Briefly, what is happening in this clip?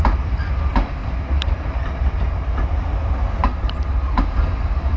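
Heritage railway passenger coaches rolling past, their wheels clicking sharply and irregularly over rail joints and pointwork above a steady low rumble.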